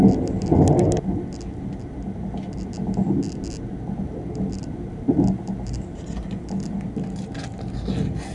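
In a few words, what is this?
liquid pouring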